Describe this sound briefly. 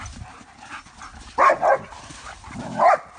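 A Doberman and two Dogo Argentinos play-fighting.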